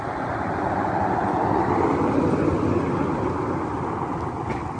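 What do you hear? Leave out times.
Jeep Wrangler towing a small off-road trailer driving past on a paved road.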